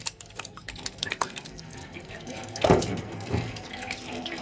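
Green water of crushed leaves poured from a plastic basin through a perforated metal strainer into a bowl, splashing and dripping. There is a louder thump about three seconds in.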